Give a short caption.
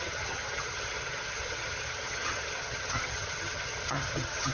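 Chicken pieces frying in oil in a lidded frying pan.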